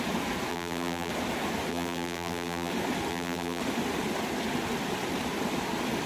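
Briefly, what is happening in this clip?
Steady, unbroken sound of water flowing in a small stream.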